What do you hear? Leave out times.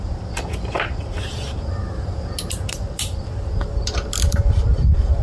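Scattered clicks and knocks of metal parts and hand tools as the carburetor and air-filter housing are fitted back onto a lawnmower engine.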